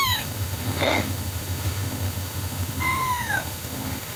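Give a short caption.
Young kitten mewing.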